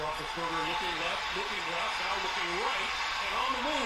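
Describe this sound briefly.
Television football broadcast audio: a commentator's voice calling the play, quieter than the room speech around it, over a steady crowd hiss.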